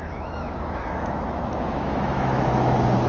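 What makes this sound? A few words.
road traffic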